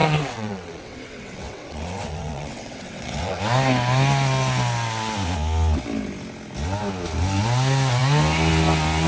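Two-stroke chainsaw engine revving up and down several times, with two longer runs at high speed in the middle.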